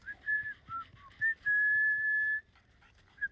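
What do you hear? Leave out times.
A person calling puppies with mouth sounds.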